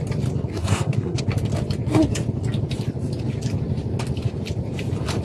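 Small clicks and crackles of boiled shrimp being peeled by hand and chewed, over a steady low background hum. A brief pitched sound comes about two seconds in.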